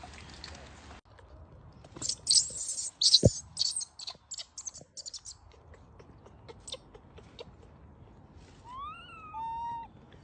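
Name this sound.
macaque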